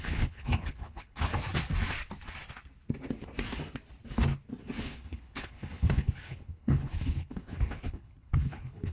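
Cardboard shipping box handled and opened by hand: irregular scraping and rustling of cardboard with frequent sharp knocks and taps.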